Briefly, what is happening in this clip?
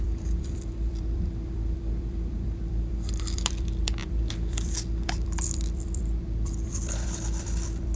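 Small plastic bottles of glitter and sequins being opened and shaken out over a bowl.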